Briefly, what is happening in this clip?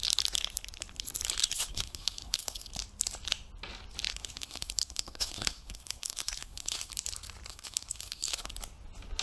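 Candy wrappers crinkling and tearing as fizzy candy tablets are unwrapped by hand, with scattered small clicks and knocks.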